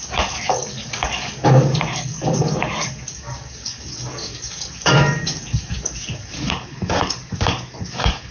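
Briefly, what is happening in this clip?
Kitchen knife cutting through tomatoes onto a wooden cutting board.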